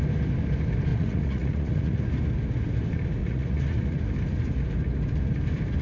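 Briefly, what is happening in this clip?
Steady jet-engine and airflow noise inside an airliner's passenger cabin: a loud deep rumble with a faint steady whine above it, unchanging throughout.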